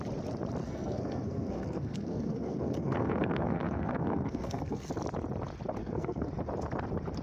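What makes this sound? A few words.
wind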